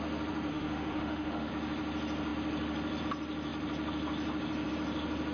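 An engine running steadily with a constant, unchanging hum.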